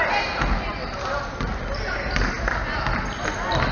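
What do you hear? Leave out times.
Basketball bouncing on a hardwood court, with voices of players and spectators calling and chatting throughout.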